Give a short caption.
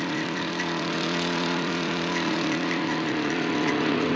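Motorcycle engine running steadily, its pitch creeping slowly up.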